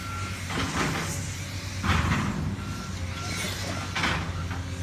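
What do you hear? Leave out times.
Volvo excavator's diesel engine running steadily while a beeping alarm sounds in short spells. Loud metallic clanks and crashes come repeatedly.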